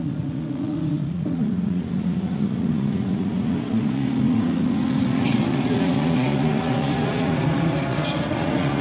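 Engines of several folk race cars running hard on a dirt autocross track. The engine pitch drops sharply about a second in and then climbs again. A few short sharp ticks come in the second half.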